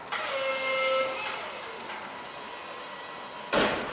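Mitsubishi forklift working a load: a motor whine with a few steady tones for about a second, then a single loud bang near the end.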